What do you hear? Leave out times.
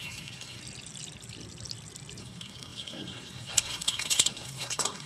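Running water splashing, as from a kitchen tap.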